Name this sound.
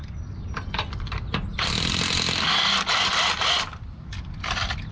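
impact wrench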